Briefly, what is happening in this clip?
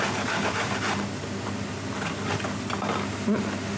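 Carrot being grated by hand on a stainless-steel box grater: a quick, even run of scraping strokes.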